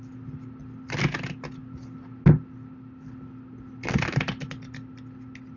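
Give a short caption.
A deck of tarot cards being shuffled by hand.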